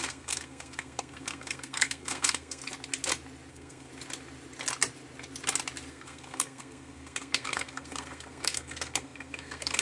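Crinkling and crackling of a sunflower-kernel ration pouch being handled, in uneven clusters of sharp crackles, over a low steady hum.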